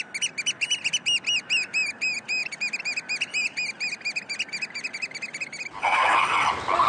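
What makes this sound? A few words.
birds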